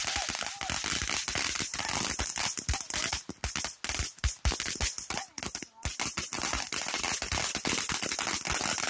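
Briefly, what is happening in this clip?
A firework cake firing on the ground: a rapid, almost unbroken string of crackling pops and bangs.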